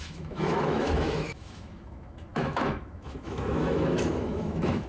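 A kitchen drawer sliding on its runners, with sharp knocks as it is pulled open and pushed shut. It slides twice, with clunks between and at the end.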